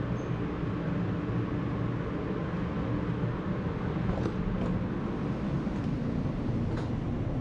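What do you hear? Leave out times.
CTrain light-rail car standing at a platform with a steady low hum.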